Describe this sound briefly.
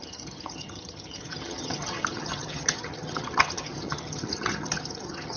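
Chicken korma gravy simmering in an uncovered pot, bubbling with small plops.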